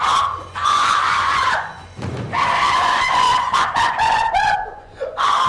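A young man screaming in several long, loud, high yells with short breaks between them.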